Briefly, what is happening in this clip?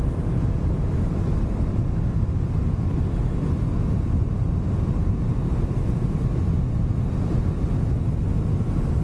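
Steady low rumble of a Kawasaki Vulcan S 650 parallel-twin motorcycle engine and the road at cruising speed, heard from a microphone inside a full-face helmet. There is no wind whistling.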